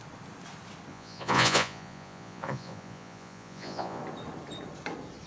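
Kitchen handling sounds at a pan of fruit: one short, loud scrape or clatter about one and a half seconds in, then a few light clicks.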